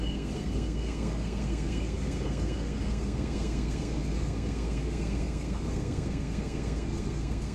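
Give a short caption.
Cabin noise of a Boeing 777-212ER climbing out after takeoff: a steady, loud roar of engines and airflow.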